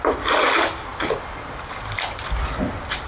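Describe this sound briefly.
Stable broom sweeping straw and muck over the yard floor in a series of short scraping strokes.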